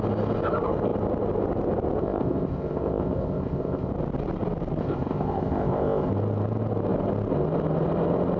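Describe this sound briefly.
Isuzu D-MAX race pickup's 3.0-litre four-cylinder common-rail turbo-diesel, heard inside the cabin, pulling hard up through the gears with breaks in its note at each shift.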